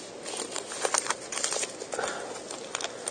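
Plastic packaging of a CD being picked and pulled open by fingers: irregular sharp clicks and short crinkling rustles.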